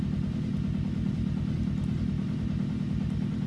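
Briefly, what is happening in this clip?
A machine running steadily: a low, unchanging rumble with a constant hum.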